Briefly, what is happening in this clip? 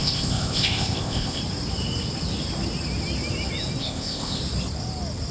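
Insects trilling steadily at a high pitch, with many short bird chirps over a low background rumble.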